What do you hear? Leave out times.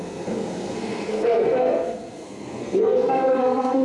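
A man speaking in short phrases with pauses, from the soundtrack of an old film played back in a hall, over a steady background noise.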